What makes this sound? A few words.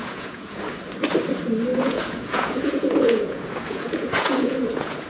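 pigeon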